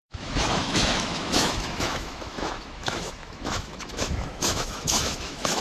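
Footsteps crunching on a beach at a walking pace, about two steps a second, after a short silent gap at the start.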